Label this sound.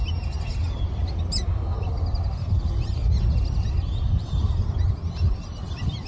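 birds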